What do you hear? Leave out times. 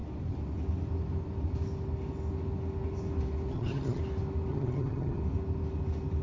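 Interior of a Wright StreetLite single-deck bus running at speed: a steady drivetrain and road rumble with a whine that slowly rises and falls in pitch.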